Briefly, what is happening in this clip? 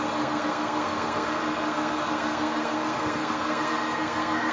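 Sur-Ron X electric dirt bike's motor and drive whining steadily while cruising, over road and wind noise.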